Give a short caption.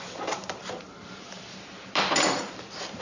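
Steak knife sawing and scraping along the taped seams of a cardboard shipping box: a long run of short, uneven rasping strokes, with a few sharper, louder scrapes.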